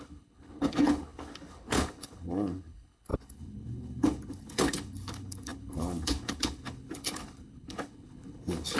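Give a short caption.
Clicks, taps and knocks of a hard plastic RC truck body being handled, coming irregularly, with a few brief murmured voice sounds in between.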